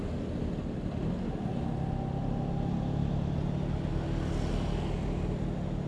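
Vespa P150S scooter's single-cylinder two-stroke engine running while the scooter is ridden through traffic, heard from the rider's helmet camera. The engine note grows stronger about one and a half seconds in and then holds steady.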